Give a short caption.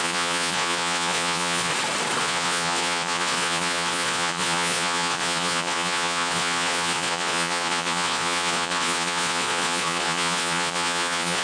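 Steady rushing of running water, like a nearby stream.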